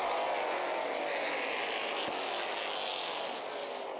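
A pack of Outlaw Super Late Model stock cars' V8 engines running at racing speed as they pass close by. The engine note is loudest just at the start, then slowly falls in pitch and fades as the pack pulls away.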